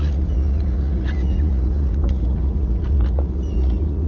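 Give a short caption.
Sportfishing boat's engine running steadily, a low even hum. Faint short high chirps and a few light clicks come now and then over it.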